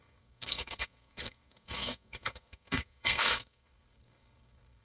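A string of short, scattered rustling noises with no voice. The loudest is a longer hiss about three and a half seconds in.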